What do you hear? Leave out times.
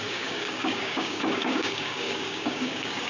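Poi-leaf (Malabar spinach) fritters sizzling steadily as they shallow-fry in a little oil in a nonstick frying pan.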